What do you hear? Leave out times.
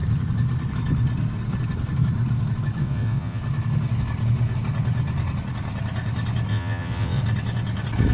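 A boat's motor running steadily, a low even drone.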